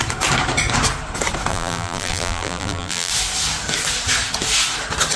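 Parchment baking paper crinkling and rustling as it is peeled off the sides of a baked cheesecake, with scattered light clicks of paper on the plastic board; the rustling grows fuller about three seconds in.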